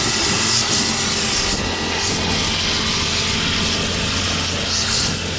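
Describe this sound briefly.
Brush cutter with a nylon string head running steadily at working speed, its line cutting long grass.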